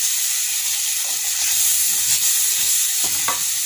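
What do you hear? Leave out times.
Spice paste frying and sizzling in hot oil in a metal pot while a wooden spatula stirs and scrapes through it, with a few short knocks of the spatula against the pot. The masala is being fried down with a little added water.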